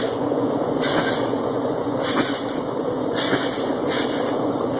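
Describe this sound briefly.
A backyard trampoline being bounced on steadily.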